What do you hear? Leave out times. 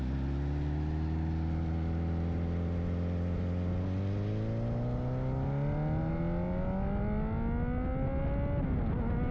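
Sport motorcycle engine on the move.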